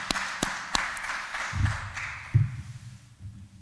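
Light applause from a small audience in an auditorium, a patter of separate claps that dies away about three seconds in. A couple of low thuds can be heard partway through.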